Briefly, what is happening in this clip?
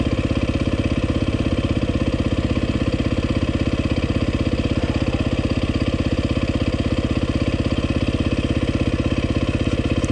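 Dirt bike engine idling steadily.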